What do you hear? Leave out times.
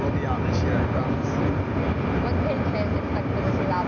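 A man talking over a loud, steady low rumble of background noise.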